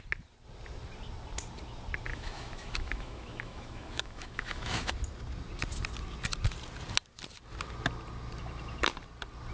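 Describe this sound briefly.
Handling noise from a handheld camera while a phone and its charging cable are worked: scattered small clicks and rustles over a steady low rumble.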